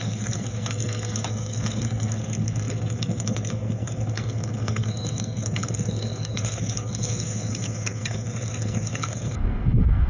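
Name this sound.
coffee maker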